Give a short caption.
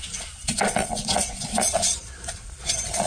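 Hand-held grinding stone crushing and rubbing garlic on a stone grinding slab.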